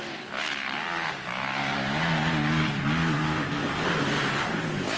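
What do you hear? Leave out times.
Racing quad (ATV) engines revving hard on a dirt motocross track. The pitch keeps climbing and dropping as the riders accelerate, shift and back off over the jumps.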